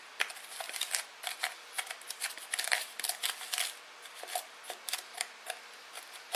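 A utensil clicking and scraping against a plastic bowl as dry seasoning rub is stirred, in quick irregular taps.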